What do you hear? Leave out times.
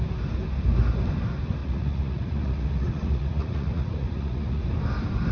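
Steady low rumble of a passenger train running on the rails, heard from inside the coach by the window.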